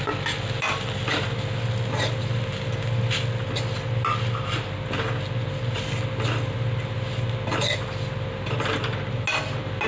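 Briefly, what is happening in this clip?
Spatula scraping and knocking irregularly against a steel kadhai as fried green chillies and besan are stirred and roasted, over a light sizzle of hot oil and a steady low hum.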